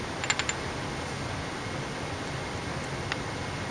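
A few faint, light metal clicks close together about half a second in, then a single small tick near the end, as a flat steel valve-depressing tool is set against a valve bucket under the camshaft; otherwise quiet.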